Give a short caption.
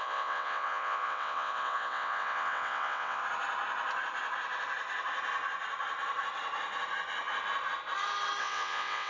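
A model freight train runs steadily along the track.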